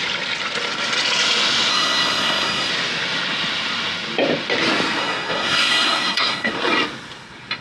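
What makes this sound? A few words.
sizzling pot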